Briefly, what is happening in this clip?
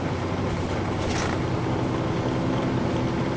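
Inside a 2010 NABI 40-SFW transit bus pulling away from a stop.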